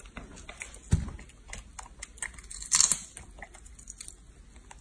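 Young macaque eating a boiled egg: small, irregular clicks and crackles of chewing and of eggshell being picked and broken. There is a dull thump about a second in, and a louder crackle about halfway through.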